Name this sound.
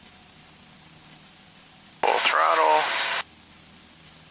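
radio voice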